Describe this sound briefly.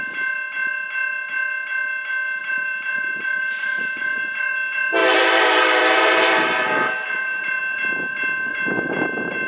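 Norfolk Southern SD70ACe diesel locomotive approaching and sounding its air horn in three long blasts, with a bell ringing steadily underneath.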